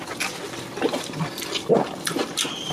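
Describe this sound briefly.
Close-up mouth sounds of eating egusi soup and swallow by hand: wet chewing, lip smacking and finger sucking, as short clicks and smacks.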